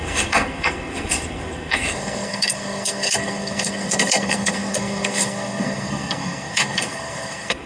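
Scattered light clicks and ticks of a Shimano SLX rear derailleur and tool being fitted by hand to a bicycle's frame hanger, the sharpest about four and a half seconds and about seven seconds in, over a faint steady hum.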